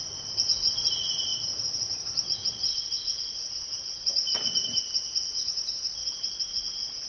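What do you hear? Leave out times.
Crickets trilling steadily and high.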